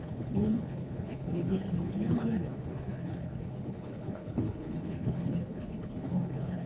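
Busy street-market ambience: scattered voices of passers-by over the steady hum of a vehicle engine running nearby.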